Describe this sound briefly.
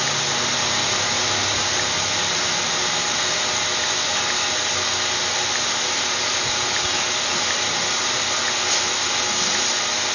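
Steady background hiss, even and unchanging.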